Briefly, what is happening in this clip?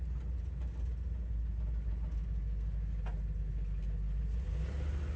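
A 1971 International Scout II's engine, fitted with Sniper EFI, running under way on a test drive, heard from inside the cabin.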